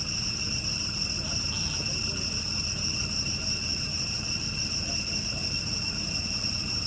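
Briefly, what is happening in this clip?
Steady, unbroken high-pitched insect buzzing over a low rumble.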